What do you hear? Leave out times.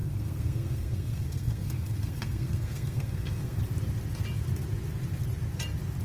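Rounds of sticky rice frying in oil on a flat pan, with a faint sizzle and a few light clicks of metal tongs against the pan, over a steady low rumble.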